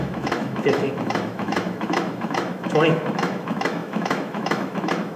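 Chest of a CPR training manikin clicking in a quick, even rhythm under repeated hand compressions, with a man counting the compressions aloud between clicks.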